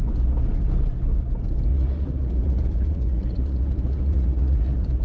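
A car on the move: steady low rumble of engine and tyre noise, with no change in pace.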